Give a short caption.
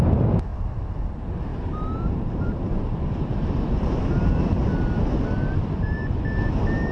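Wind buffeting the microphone of a paraglider pilot's camera in flight, with a variometer beeping in short notes.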